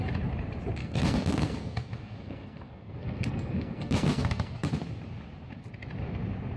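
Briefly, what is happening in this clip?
Fireworks display.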